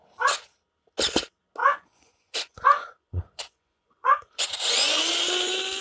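Geardrive WORKPRO 3.6 V rechargeable precision electric screwdriver backing a self-tapping screw out of a wooden board. Its motor sounds in several short bursts, then from about four seconds in runs for about two seconds with a whine that rises as it speeds up and levels off before it stops. It is somewhat short of power for a wood screw like this.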